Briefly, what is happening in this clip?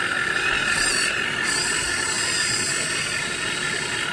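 Electric gear motors of a Huina 1580 RC excavator whining as the boom, arm and bucket dig sand. Higher whines start and stop and bend in pitch as each function is worked.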